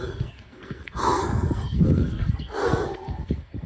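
Two heavy breaths huffed close to a phone's microphone, about two seconds apart, over a run of soft footstep-like knocks and handling noise.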